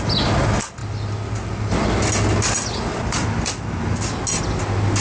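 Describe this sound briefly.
Wire live-trap cage rattling and clicking as its door latch is lifted, pushed and pulled by hand: a string of sharp metal clinks over a steady low hum.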